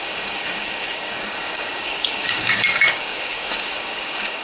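Small hand-work noises at a soldering bench: a few light clicks, then a short burst of metallic clinks and rattles with a brief ring about three seconds in, as the soldering iron is set down and the circuit board is handled.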